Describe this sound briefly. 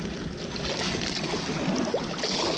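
Wind buffeting the microphone over the wash of sea water, with a few scattered small knocks and clicks.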